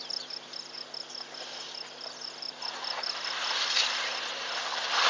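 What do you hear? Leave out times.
Outdoor bush ambience: insects keep up a steady, rapidly pulsing high-pitched trill.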